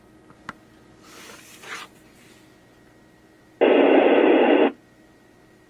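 Communications receiver's speaker between dispatch calls on a low-band FM channel: a loud burst of rushing radio noise lasting about a second begins about four seconds in, over faint steady hiss with an occasional click.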